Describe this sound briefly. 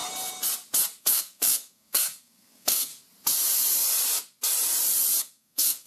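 Drill spinning a wire wheel against fresh flux-core weld seams on a sheet-metal patch panel, cleaning the slag off: a steady motor whine that stops briefly a few times.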